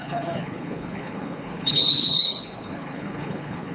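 A referee's whistle gives a single short blast about two seconds in, lasting about half a second, over steady background noise.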